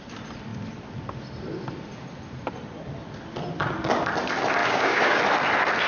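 Audience applause breaking out about three and a half seconds in and swelling to a steady clapping. Before it, a hushed hall with a few faint knocks.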